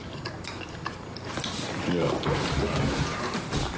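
Two people chewing jelly beans: a few small mouth clicks, then low murmured voice sounds from about two seconds in.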